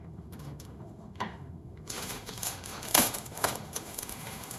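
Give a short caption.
Light tapping and paper-and-cardboard rustling as a stack of crisp pizzelles is set into a paper cookie box and powdered sugar is tapped through a mesh sieve.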